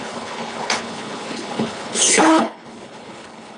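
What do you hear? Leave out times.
Woodworking tools at work: a steady low hum broken by a string of short noisy bursts and knocks.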